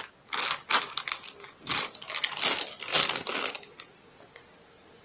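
Thin clear plastic bag holding a coiled LAN cable crinkling as it is handled, in a series of irregular rustles that stop about four seconds in.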